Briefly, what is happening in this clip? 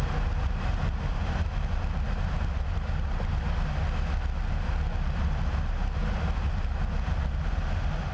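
Aerotow takeoff of a hang glider: a loud, steady rumble of wind and rolling as the wheeled launch cart is towed across grass and the glider climbs out.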